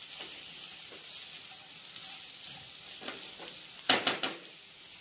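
Chicken strips and shredded cabbage sizzling in hot oil in a kadhai while being stirred with a silicone spatula, a steady high hiss. About four seconds in comes a quick run of louder scrapes and knocks as the spatula works against the pan.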